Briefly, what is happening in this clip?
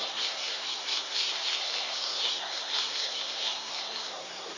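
A flock of small birds chirping busily in the trees, many short high calls overlapping.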